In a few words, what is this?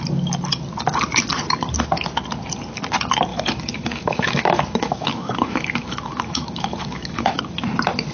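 chewing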